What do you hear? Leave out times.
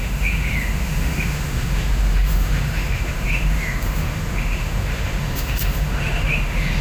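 Small birds chirping in the background.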